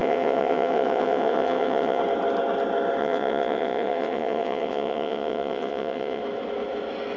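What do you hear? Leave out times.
Lionel O-gauge model freight train running past on three-rail track.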